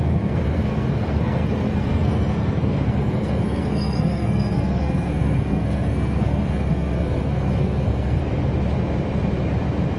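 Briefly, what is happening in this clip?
Interior sound of a NABI 40-SFW transit bus with its Cummins ISL9 straight-six diesel running.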